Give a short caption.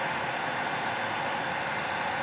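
Steady whir of a small motor or fan with a few fixed tones running through it, under faint scratching of a hand nail file on a fingernail.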